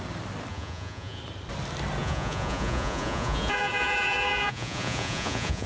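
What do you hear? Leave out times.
Street traffic and rain noise in a string of short clips that cut off abruptly one after another.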